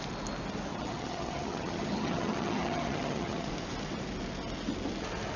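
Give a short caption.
Takoyaki batter and fillings sizzling on a hot takoyaki griddle, over a steady background of street traffic.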